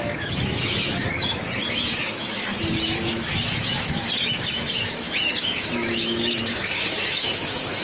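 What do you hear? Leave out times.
A flock of caged budgerigars chattering, with many short overlapping chirps.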